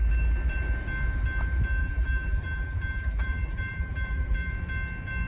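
Freight train of covered hopper cars rolling away, its low rumble slowly fading, with a few faint clicks from the wheels on the rails. A steady high ringing tone runs over it.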